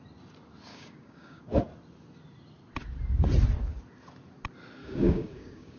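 A shovel digging into loose soil. There is a sharp knock about one and a half seconds in, a rough stretch of scraping and soil being shifted about a second later, and another click and a short scrape near the end.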